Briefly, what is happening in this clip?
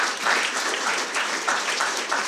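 Audience applause: many people clapping at once, beginning a moment in and keeping up steadily.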